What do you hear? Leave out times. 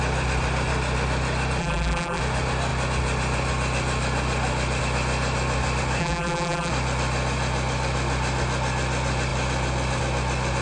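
Portable rail grinder's small petrol engine running steadily while its grinding wheel works the rail head, a steady engine hum under an even grinding hiss.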